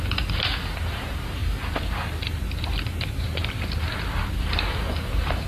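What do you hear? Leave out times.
Low steady room hum with scattered small clicks and rustles of a man handling his glasses and a pencil at a table.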